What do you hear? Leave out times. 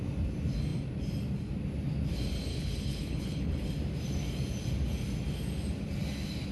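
Inside an R142 subway car running at speed: a steady low rumble of steel wheels on rail, with high-pitched wheel squeal coming and going.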